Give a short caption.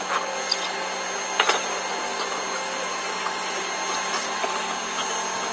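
Steady whining drone of running machinery with scattered clanks and knocks.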